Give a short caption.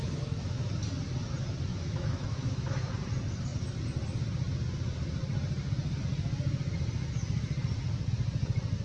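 A motor engine running steadily, a low fluttering rumble throughout.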